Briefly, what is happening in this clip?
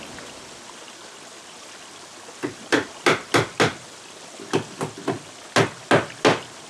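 Hammer nailing wooden shingles onto a roof.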